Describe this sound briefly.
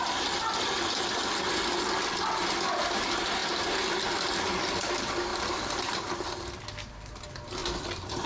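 Motor-driven meat grinder running steadily while grinding raw chicken, with a constant mechanical hum.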